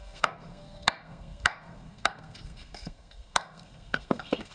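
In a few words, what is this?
hammer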